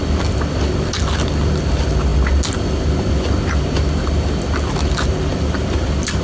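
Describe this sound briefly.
Close eating sounds: chewing fried tilapia and crisp lettuce.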